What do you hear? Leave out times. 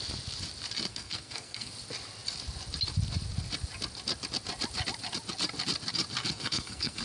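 Hand pruning saw sawing through oak roots in stony soil: quick, rasping back-and-forth strokes with a couple of short pauses, cutting the roots that still hold the tree in the ground.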